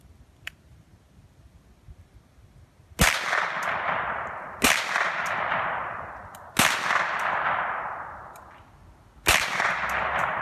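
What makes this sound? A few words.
gun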